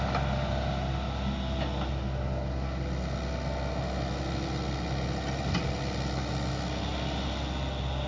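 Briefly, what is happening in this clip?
Diesel engine of a tracked excavator with a log grapple running steadily while the grapple handles pine logs.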